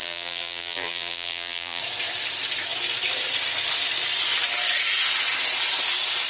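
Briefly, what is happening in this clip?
Fish pieces frying in hot oil in a pan: a steady, dense sizzle.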